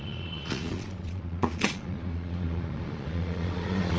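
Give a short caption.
Metal clutch plates clinking against each other as a stack of friction and steel plates is handled and set down on a plastic sheet.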